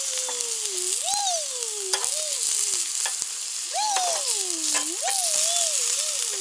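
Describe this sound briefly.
Food frying in a pan, a steady sizzle with scattered small crackles. Over it a wavering whine slides up and down in pitch, in three spells.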